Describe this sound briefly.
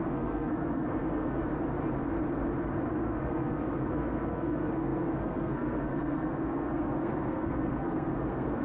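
Steady in-flight cabin noise of a Boeing 737-800 heard from a window seat: the drone of its CFM56 turbofan engines mixed with the rush of air over the fuselage, an even hum that holds without change.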